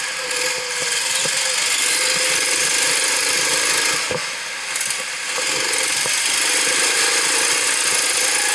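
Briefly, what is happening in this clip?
Go-kart engine heard onboard, its pitch rising and falling over and over as the throttle opens on the straights and eases off into the corners, under a steady rushing noise.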